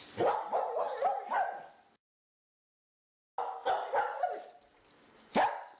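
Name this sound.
dog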